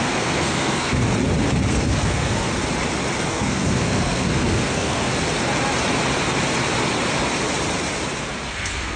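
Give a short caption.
Heavy tropical rain pouring down steadily, with water running off a roof edge.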